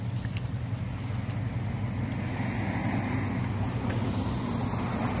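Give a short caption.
Wind rumbling steadily on the microphone outdoors.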